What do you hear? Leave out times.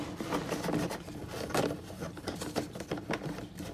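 Plastic bottles and a plastic container being handled: a run of irregular clicks, taps and knocks.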